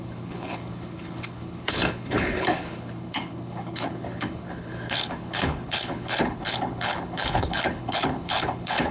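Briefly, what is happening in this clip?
Hand ratchet clicking as it backs out a brake caliper bolt.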